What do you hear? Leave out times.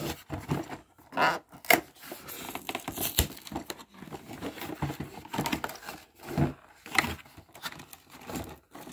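Cardboard Kinder Joy display case being handled and pried open by hand: irregular rustling, scraping and tearing of the paperboard flaps, with frequent short taps and knocks.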